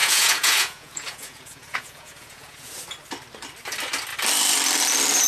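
Handheld power tool run in two bursts, a short one near the start and a longer steady one of over a second about four seconds in, undoing the bolts that hold a wooden cross beam to its upright.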